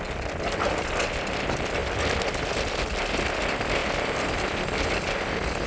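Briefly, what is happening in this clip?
Mountain bike riding down a steep dirt trail: a steady rush of wind on the microphone and tyres rolling over rough ground, with a dense rattle of small clicks and crackles.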